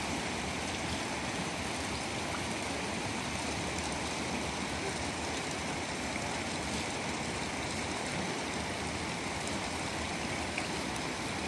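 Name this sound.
water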